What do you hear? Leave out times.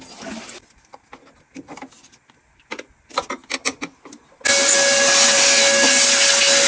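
Vacuum cleaner running with a steady whine as its hose is worked around the inside of an opened combi boiler. It stops, a series of knocks and clicks follows.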